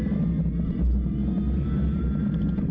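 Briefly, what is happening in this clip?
Steady wind rumble on an action camera's microphone, with road noise, from an e-bike riding along a road.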